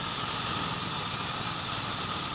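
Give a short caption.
Band sawmill running steadily as its blade saws lengthwise through a large log, a steady machine drone with a high whine on top.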